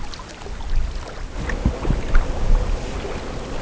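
Wind buffeting the microphone, an uneven low rumble, with a faint steady hum coming in a little before halfway.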